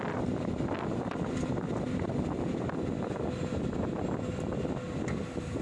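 Caterpillar 329D L excavator's diesel engine running steadily, with wind on the microphone.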